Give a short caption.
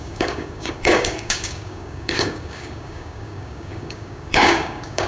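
Aviation snips cutting the corner of a sheet-metal roof valley flashing to round it: a series of sharp metallic snips.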